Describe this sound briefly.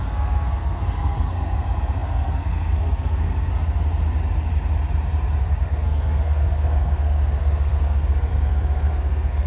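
EMD GP38-2 diesel locomotive's 16-cylinder two-stroke engine running, a steady deep rumble with a faint whine that wavers in pitch.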